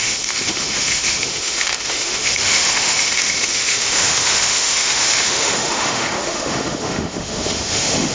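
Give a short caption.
Skis hissing and scraping over packed snow while gliding downhill.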